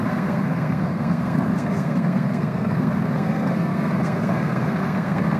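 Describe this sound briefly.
Heavy hail pelting down onto a roof and the ground: a dense, steady noise of countless hailstones striking.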